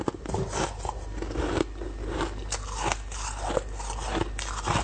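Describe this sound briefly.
Shaved ice being bitten and chewed close to a clip-on microphone.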